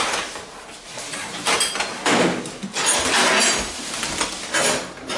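Irregular scraping and knocking as a Termignoni carbon-fibre silencer and stainless exhaust pipes are handled and fitted together on a metal workbench.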